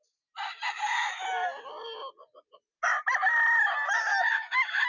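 Gamecock roosters crowing. One crow starts about half a second in and lasts about a second and a half; a louder, longer crow begins about three seconds in.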